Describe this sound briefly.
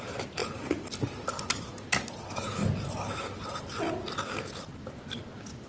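Close-miked biting and chewing of crispy, soft chunks of humidifier-grown freezer frost: a run of sharp crunches.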